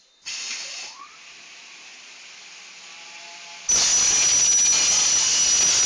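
A short hiss about half a second in, then, about three and a half seconds in, the cutting saw of a rock wool sandwich panel line starts suddenly and runs loud and steady with a high whine.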